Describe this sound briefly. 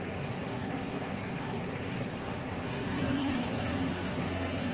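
A 24-valve Cummins 5.9-litre inline-six turbodiesel heard from inside the cab, cruising steadily at about 2,000 rpm while towing a trailer.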